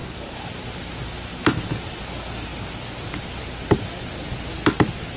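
Computer mouse clicking: single clicks about one and a half and four seconds in, then a quick double click near the end.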